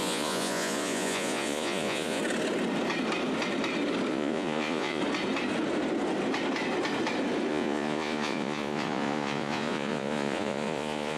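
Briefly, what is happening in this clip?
Preserved British Rail diesel locomotive sounding a short two-note horn.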